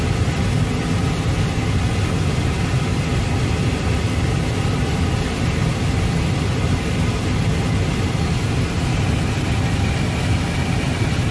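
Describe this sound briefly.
Steady low rumble of air and machinery in an Airbus A320 cockpit with the aircraft's systems powered on, with a faint even hum of tones above it.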